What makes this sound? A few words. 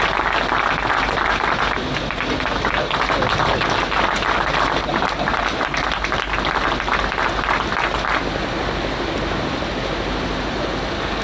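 applause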